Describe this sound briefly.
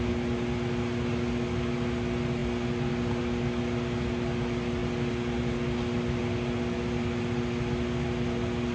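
Steady electrical hum with an even airy hiss, typical of a shop fan or similar electric machine running, with no work sounds from the chalk marking.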